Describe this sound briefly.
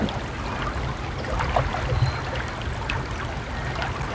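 Shallow water lapping and trickling among stones, over a steady low rumble.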